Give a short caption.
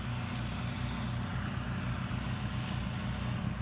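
Vintage Fiat tractors' engines running steadily under load close by, one pulling a plough through the field, a continuous loud engine drone.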